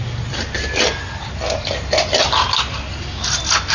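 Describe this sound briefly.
A boti, a foot-held curved blade, scraping and cutting through a rohu fish: a string of short, sharp, irregular scrapes and clicks.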